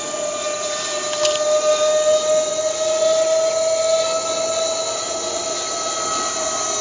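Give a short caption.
Radio-controlled model jet flying overhead.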